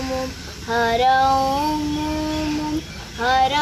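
A girl singing a Carnatic krithi to Shiva in raga Revathi, on long held notes joined by sliding ornaments. One phrase ends about half a second in; after a short breath a second phrase runs to about three seconds, then the next phrase begins.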